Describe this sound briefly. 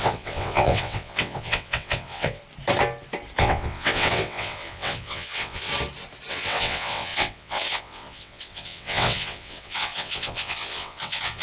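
Wooden frame strips being handled and fitted around the edge of a mirror: irregular knocks, taps and rubbing of wood.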